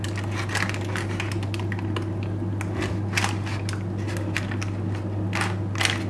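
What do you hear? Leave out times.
Irregular soft rustles, taps and crinkles of hands pressing and spreading tart dough into a tart tin lined with baking paper, a few louder knocks among them, over a steady low hum.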